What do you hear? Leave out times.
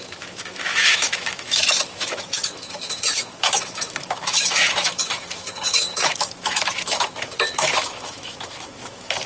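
A string of Christmas mini lights being wound in a figure-eight around a coat hanger: the wire and small plastic bulbs rustle and click faintly against each other and the hanger in irregular short bursts.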